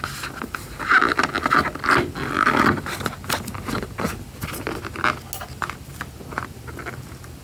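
Hands rubbing and squeezing a filled rubber balloon, the rubber scraping and crackling under the fingers in a dense cluster between about one and three seconds in, then sparser light clicks and rubs.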